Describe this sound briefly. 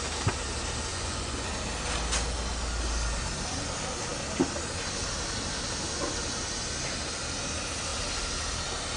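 Steady hissing background noise over a low rumble, with scattered light clicks and taps.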